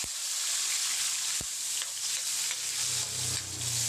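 Tomatoes and onions sizzling in hot oil in a black metal wok, stirred with a metal ladle scraping the pan. A low hum comes in about a second in and grows louder near the end.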